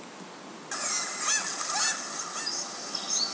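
Birds calling over a lake: a run of short, repeated calls that starts suddenly about half a second in, over a faint outdoor hiss.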